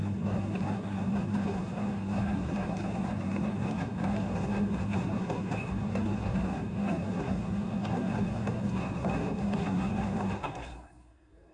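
Midea front-loading washing machine's motor driving the drum at speed with a wet load, a steady hum with a low whine. Near the end the motor cuts out and the sound dies away over about a second as the drum stops.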